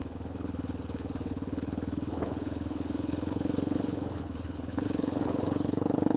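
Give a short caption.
Yamaha Raptor 700 quad's single-cylinder engine running steadily while riding along a bumpy dirt track, with scattered knocks and clatter from the machine over the ruts.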